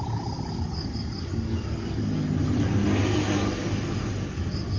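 Outdoor background sound: insects chirping in short, high, pulsing trills near the start and again near the end, over a steady low rumble that swells a little in the middle.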